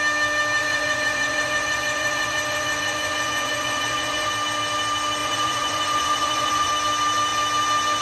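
CNC wood lathe milling a wooden billiard cue, its cutting spindle and stepper motors running with a steady whine of several held tones. The whine dips slightly in loudness midway, then comes back up.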